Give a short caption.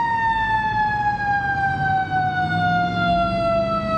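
Fire engine's mechanical siren winding up quickly to a high wail.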